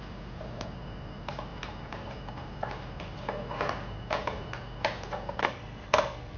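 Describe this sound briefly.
Scattered sharp clicks and taps from a USB cable and its plug being handled and pushed into a keyboard's USB-C port.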